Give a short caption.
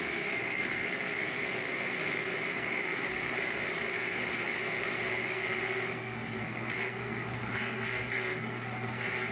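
Diesel injection pump test bench running, its motor turning an Isuzu 4HG1 four-cylinder inline injection pump during calibration: a steady mechanical hum and whine.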